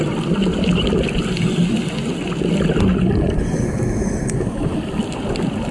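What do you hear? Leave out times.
Underwater sound of a scuba diver breathing through a regulator.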